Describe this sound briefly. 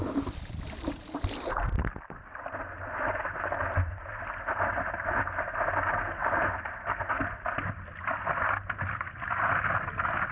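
Water rushing and splashing against the nose of a stand-up paddleboard running downwind, with wind buffeting the microphone, rising and falling in surges.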